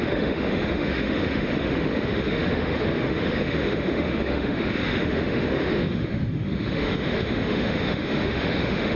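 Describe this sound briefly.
Steady loud rumble of wind buffeting a helmet-mounted action camera's microphone on a moving Yamaha Ténéré motorcycle, mixed with the motorcycle's engine and road noise.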